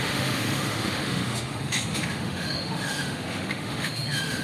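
A few light metallic clinks of tools or loose engine parts being handled, about two seconds in and again near the end, over a steady low rumble.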